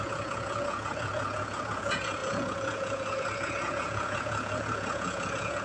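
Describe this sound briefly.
Light truck's engine idling steadily, with a constant tone held over the engine noise.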